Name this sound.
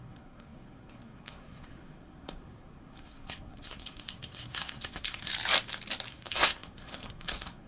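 card pack wrapper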